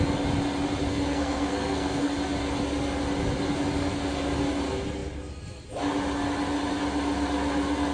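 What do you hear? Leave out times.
Ribbon blender's electric motor and drive running, a steady machine hum with one strong steady tone.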